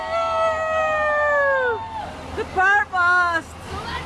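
Women's voices whooping: two high shouts held together for about two seconds, then falling away. A shorter, wavering whoop follows about three seconds in, over low street rumble.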